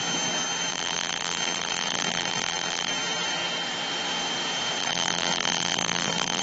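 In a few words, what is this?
juicer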